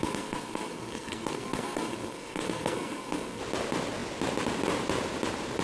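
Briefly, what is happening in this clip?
Fireworks bursting.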